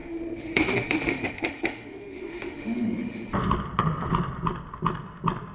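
Airsoft rifle shots, a string of sharp clicking pops in two runs: one about half a second in, and another of about three shots a second after a cut midway, over a steady low hum.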